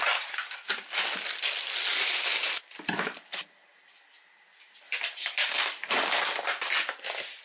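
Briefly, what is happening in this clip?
Plastic food packaging crinkling and tearing as it is handled and opened by hand, in irregular bursts with short pauses.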